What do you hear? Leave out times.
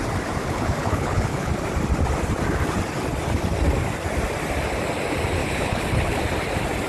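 Mountain stream rushing over boulders, a steady wash of water, with wind buffeting the microphone now and then.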